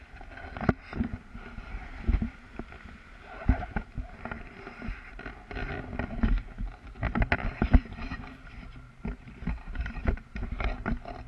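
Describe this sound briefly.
Wind buffeting an action camera's microphone in flight under a paraglider, a steady low rumble broken by frequent irregular thumps and knocks from the camera being handled against the harness and clothing.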